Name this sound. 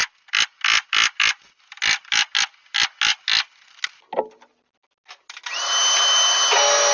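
sanding, table saw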